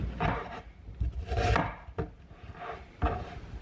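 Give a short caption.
Cleaver and kitchen knife chopping vegetables on a wooden cutting board.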